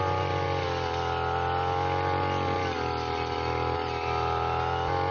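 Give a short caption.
Backpack brush cutter engine running at high speed while its circular blade cuts through grass and brush.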